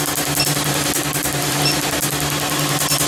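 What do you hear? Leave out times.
Tattoo-removal laser firing a rapid run of sharp snaps as its pulses hit the skin, over a steady hum.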